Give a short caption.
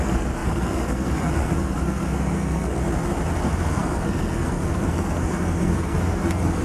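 Cab noise of a Land Rover Wolf XD on the move: its 300Tdi diesel engine droning steadily, with road and wind noise around it.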